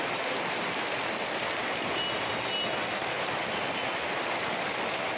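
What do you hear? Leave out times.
Heavy rain falling steadily, a dense even hiss with a few faint sharp ticks scattered through it.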